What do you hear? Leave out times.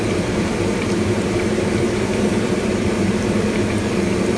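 Battered pork chops deep-frying in hot oil in a stainless steel wok: steady sizzling and bubbling.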